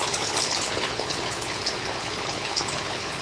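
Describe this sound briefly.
Breadcrumb-coated egg fingers deep-frying in hot oil: a steady sizzle thick with small crackles.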